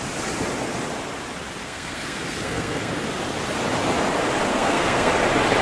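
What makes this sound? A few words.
ocean waves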